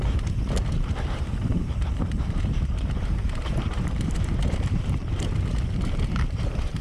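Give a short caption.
Mountain bike descending a rough dirt singletrack at speed: wind buffets the action camera's microphone with a heavy rumble, while tyres over roots and rocks and the bike's chain and frame keep up a constant clatter of knocks and rattles.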